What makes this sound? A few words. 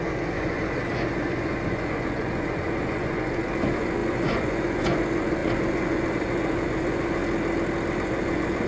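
tractor engine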